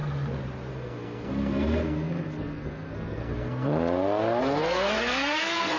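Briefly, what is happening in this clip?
BMW M6 (E63) 5.0-litre V10 rumbling at low speed.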